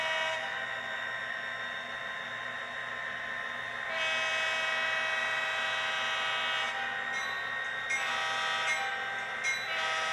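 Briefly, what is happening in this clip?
Diesel locomotive horn from the sound decoder of an HO-scale SD40-2 model, sounding the grade-crossing signal: two long blasts, a short one and a long one, over the steady hum of the prime mover.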